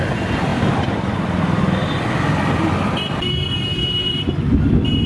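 Road traffic passing on a wet street, with motorcycles and auto-rickshaws going by. A vehicle horn sounds for about a second a little over three seconds in, and briefly again near the end.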